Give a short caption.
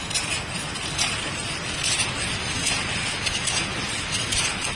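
Knife blade shaving strips off a wooden stick: faint, irregular scraping strokes.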